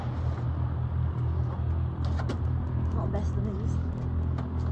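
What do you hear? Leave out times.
A steady low engine hum runs throughout, with short stretches of quiet talk and a few small knocks as someone climbs out of an open biplane cockpit.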